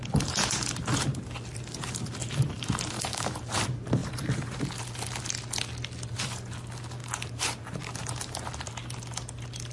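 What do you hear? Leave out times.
Clear slime packed with foam beads being squeezed, folded and stretched by hand, giving many crisp crackles and pops from the beads in irregular clusters.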